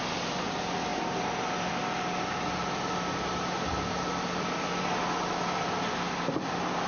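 Steady machine-shop background noise: a constant loud hiss-like hum from running machinery, with a few faint steady tones, and one light knock near the end.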